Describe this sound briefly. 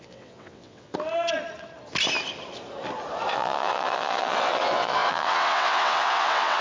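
Tennis rally on a hard court: sharp racket strikes and ball bounces, with a few short grunts from the players on their shots.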